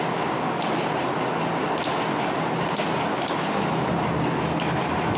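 Computer mouse buttons clicking faintly: about ten sharp clicks, several coming in quick pairs.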